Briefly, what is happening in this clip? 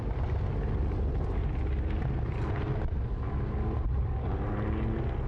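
Battle reenactment ambience dominated by propeller-driven warplane engines droning overhead. The engine notes shift up and down in pitch as the planes pass, over a heavy low rumble with scattered sharp cracks.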